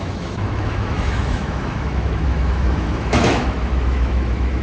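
Steady hiss and low rumble of a large kazan of plov cooking, its layer of carrots steaming. About three and a half seconds in there is one short, loud rush as a heap of small dark grains is tipped onto the middle of the carrots.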